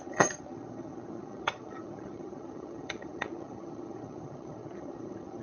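Metal hole saw parts clinking as they are handled and set down on a workbench: two sharp clinks right at the start, then a few light ticks, over a steady low hum.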